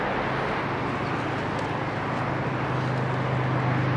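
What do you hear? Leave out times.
Steady outdoor rumble and hiss.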